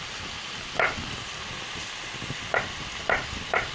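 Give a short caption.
Kitchen knife chopping garlic on a plastic cutting board: sharp taps on the board at uneven intervals, in short runs with pauses between.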